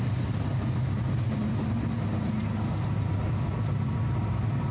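Cessna 182's piston engine and propeller running steadily, a loud low drone heard from inside the cabin.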